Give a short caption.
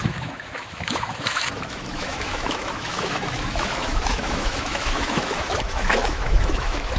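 Small waves of seawater lapping and trickling against shoreline rocks and tide pools.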